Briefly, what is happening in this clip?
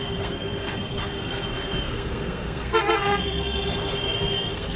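Slow, heavy road traffic: truck and car engines running and tyres on the road, with vehicles passing close.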